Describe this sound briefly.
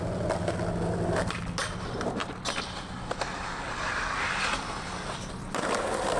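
Skateboard wheels rolling on concrete, loud with a low rumble, broken by sharp pops and board impacts.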